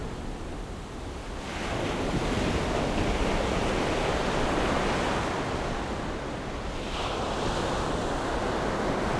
台南市南區喜南里, Taiwan - Sound of the waves
On the beach, Sound of the waves
Zoom H6 +Rode NT4
Tainan City, Taiwan, 18 February 2017